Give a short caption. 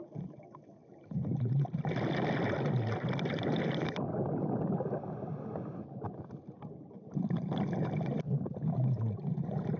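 Diver breathing underwater through a regulator: long stretches of bubbling exhalation.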